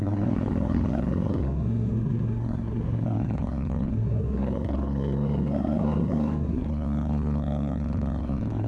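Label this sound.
motorcycle engine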